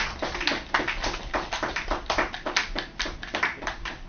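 Sparse applause from a small audience, a few people clapping unevenly, several claps a second, stopping near the end.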